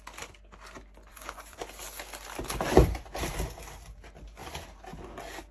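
Cardboard food boxes handled and turned over on a countertop: irregular rustling and light clicks, with a louder knock about three seconds in.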